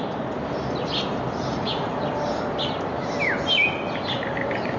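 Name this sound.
mockingbird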